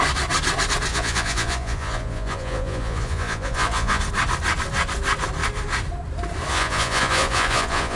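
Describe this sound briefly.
Fine-grit abrasive pad rubbed by hand over the gasket face of a Renault F7P 1.8 16v cylinder head, in fast, even back-and-forth strokes with a few brief pauses. This is a light clean of old head-gasket residue; no metal is being removed.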